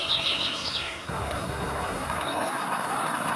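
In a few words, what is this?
river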